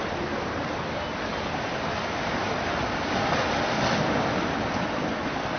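Steady rush of water from a boat moving on the river, with wind noise on the microphone; it swells briefly about three and a half seconds in.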